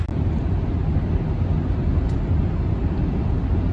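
Car interior road noise while driving: a steady low rumble of tyres and engine heard from inside the cabin, with a sharp knock at the very start.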